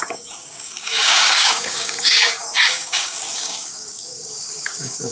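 Insects droning steadily at a high pitch, with a few short, loud rustling rasps between about one and three seconds in.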